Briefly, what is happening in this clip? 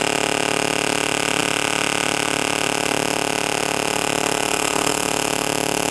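AC TIG welding arc on 16-gauge 6061 aluminum from a small portable inverter TIG welder, run at about 60–70 amps and about 100 Hz AC frequency: a steady, even fluttering buzz that holds without a break.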